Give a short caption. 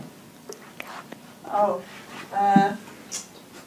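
Soft, hushed voice.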